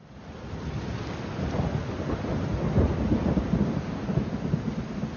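Rain falling with a low, crackling rumble of thunder, fading in over the first second.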